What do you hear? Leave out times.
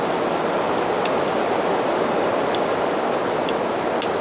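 Campfire crackling, with a few sharp pops.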